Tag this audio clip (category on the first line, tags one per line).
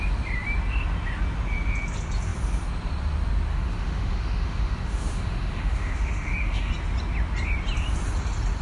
Sound effects > Animals
field-recording
birds
nature